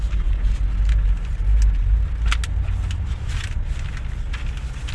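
Low rumble of a car creeping along in slow traffic, heard from inside the cabin, swelling a little midway, with a few sharp clicks.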